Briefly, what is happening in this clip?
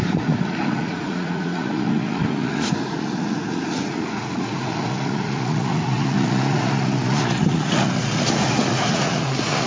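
A small fishing boat's engine running steadily.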